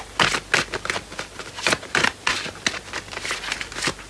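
Oracle cards being shuffled and handled: an irregular string of soft card snaps, flicks and slides.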